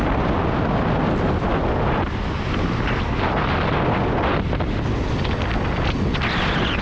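Loud, steady wind buffeting the microphone of a rider on a fast-moving electric motorcycle, with no clear motor sound above it.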